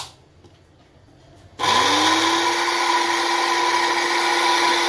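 A sharp click, then about two seconds in an electric food chopper starts: its motor quickly whines up to speed and runs steadily, chopping cooked chicken into small pieces.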